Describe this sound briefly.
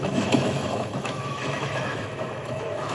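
Dense, steady noisy din with scattered knocks, from the soundtrack of a television battle scene.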